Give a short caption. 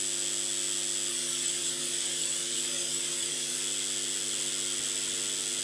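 Steady electrical hum with hiss and a faint high whine: the recording's background noise with no one speaking.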